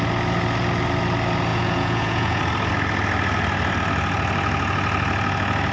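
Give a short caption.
Massey Ferguson 260 tractor's three-cylinder diesel engine running steadily under load, driving a stationary wheat thresher that is running along with it.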